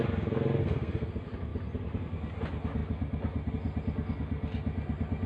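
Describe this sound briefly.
Yamaha motorcycle pulling in and idling with an even, rapid putter.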